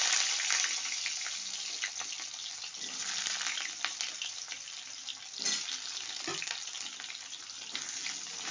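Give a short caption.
Potato chunks frying in hot oil in a kadai, a loud sizzle with the clicks and scrapes of a spatula turning them.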